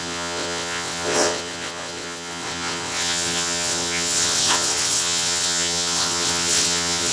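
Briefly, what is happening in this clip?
Battered fish pieces deep-frying in hot oil.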